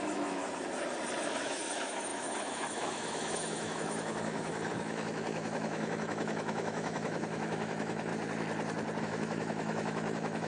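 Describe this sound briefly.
Bell TAH-1F Cobra helicopter running on the ground, its two-blade rotor turning with a steady beat over a high turbine whine.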